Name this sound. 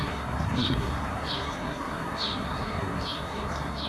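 bird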